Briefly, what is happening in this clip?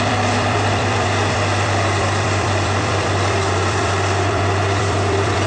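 Heavy diesel engine of earthmoving machinery running steadily and loudly.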